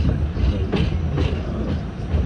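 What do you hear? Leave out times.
R68 subway train running at speed through a tunnel: a steady low rumble of wheels and motors, with sharp clicks of the wheels over rail joints coming at fairly regular intervals.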